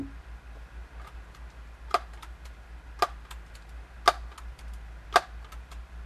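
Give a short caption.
Daisy PowerLine 901 multi-pump air rifle being pumped.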